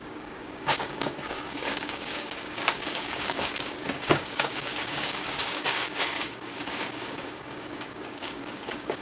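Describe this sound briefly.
Plastic packaging and a cardboard product box being opened and handled.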